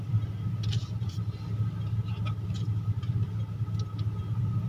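Steady low drone of a car heard from inside the cabin, with a few faint ticks.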